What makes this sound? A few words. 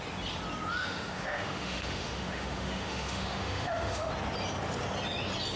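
animal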